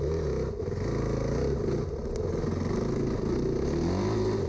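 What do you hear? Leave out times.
Enduro motorcycle engine running while riding, rising and falling in pitch a few times with the throttle.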